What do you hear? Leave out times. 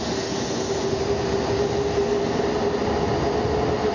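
E2 series Shinkansen train pulling out of the station, its cars rolling past at low speed with a steady rumble and hiss. Over the later part a whine climbs slowly in pitch as the train gathers speed.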